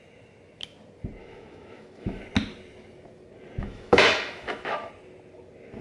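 Small metal and plastic parts being handled and set down on a desk: a series of light clicks and knocks, with the loudest clatter about three and a half seconds in, followed by two smaller knocks.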